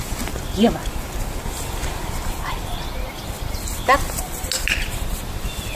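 Two sharp clicks in quick succession near the end, the loudest sounds here, amid a woman's few short words spoken to a small puppy during treat training.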